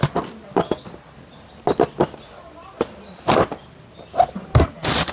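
Cardboard phone box being handled: a scatter of short taps and knocks as the box is slid out of its sleeve and set down, the loudest knock a little past halfway, and a brief sliding scrape near the end.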